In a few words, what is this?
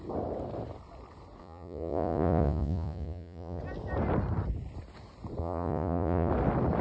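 skis on snow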